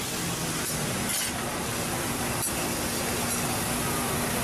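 Street-side teppanyaki griddle with food cooking on it: a steady, loud sizzling roar with a low hum under it. A few sharp clinks of metal cut through, the clearest about two and a half seconds in.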